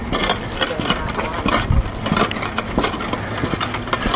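Footsteps walking across a rooftop of concrete pavers, a crunchy step about every two-thirds of a second.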